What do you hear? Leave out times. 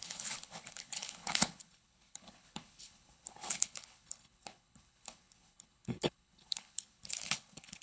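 Clear packing tape and plastic wrap on a cardboard box being cut with scissors and torn open, crinkling in irregular bursts.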